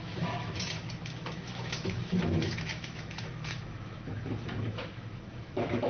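Kitchen handling sounds: a few light clicks and knocks of things being handled and set down, with one louder thump about two seconds in, over a faint low steady hum.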